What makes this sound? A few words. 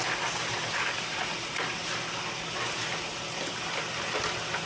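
scissors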